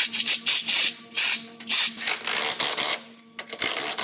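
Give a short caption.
Steel pinch-weld clamps being fitted and bolted to a frame-straightening bench: a busy run of metal clanks, clicks and short rasping bursts as the clamp bolts are tightened, over a steady low hum.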